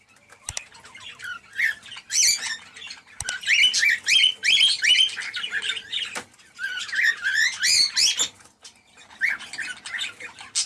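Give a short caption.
Cockatiels chirping and squawking in bouts of rapid, high warbling calls with short pauses between them.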